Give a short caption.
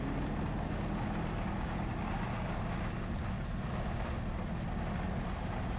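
Ski-Doo snowmobile with a Rotax 600 ACE three-cylinder four-stroke engine pulling away.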